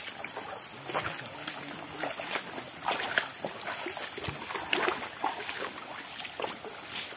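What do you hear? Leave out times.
Footsteps of people walking along a rocky creek bed, shoes knocking and scuffing irregularly on stones and wet sand, over a steady high-pitched whine.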